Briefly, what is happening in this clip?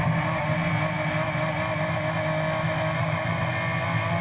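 BMW M3 race car engine running hard at high revs, heard from inside the stripped, roll-caged cabin.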